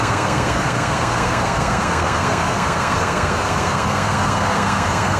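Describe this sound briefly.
Breaking ocean surf giving a steady, even wash of noise, with no distinct crashes standing out.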